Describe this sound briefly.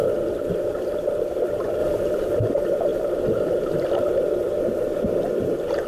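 Muffled underwater ambience picked up through an action camera's waterproof housing: a steady low hum with a few faint constant tones, broken by scattered irregular knocks and gurgles.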